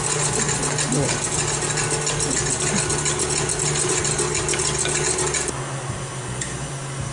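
Electric stand mixer whipping egg whites to stiff peaks in a steel bowl: a steady motor hum with the wire whisk ticking rapidly against the bowl. The high rattle drops away about five seconds in while the hum carries on.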